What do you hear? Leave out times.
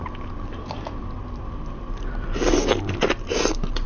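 Close-miked crunching and crackling of shrimp shells as marinated shrimp are peeled by hand and bitten, mixed with chewing.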